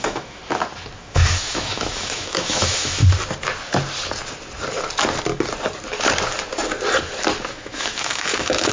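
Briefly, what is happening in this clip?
Hands rummaging in a cardboard box, crinkling and rustling the packaging and fabric of a parcel, with small knocks.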